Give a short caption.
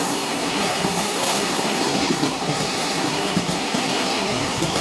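Container wagons of a long freight train passing at speed, wheels clattering over the rail joints, with a few brief high-pitched squeals.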